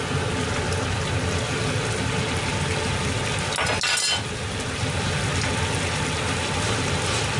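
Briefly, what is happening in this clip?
Tomato meat sauce simmering in a frying pan while a metal ladle stirs it, with a few light clicks of the ladle on the pan over a steady hum.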